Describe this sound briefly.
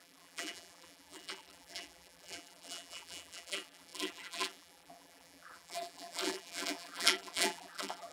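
Irregular bursts of scraping and rubbing as steel pieces for a homemade plow are handled and marked against each other on a workbench, with small clicks and a faint metallic ring. There are two busy spells.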